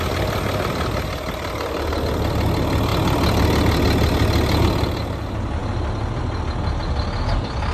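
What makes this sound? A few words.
diesel engine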